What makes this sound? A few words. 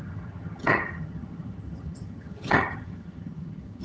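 knife chopping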